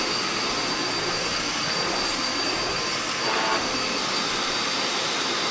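Dirt Devil Endura Reach upright vacuum cleaner running steadily, a constant motor rush with a high whine over it, briefly louder a little past the middle as it is worked over a rug.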